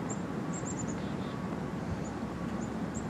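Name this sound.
bird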